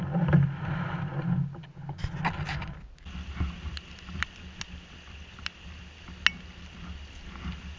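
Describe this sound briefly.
Canoe hull being hauled over rough ground, knocking and scraping, heard through a camera fixed to the canoe.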